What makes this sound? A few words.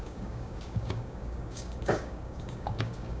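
clicks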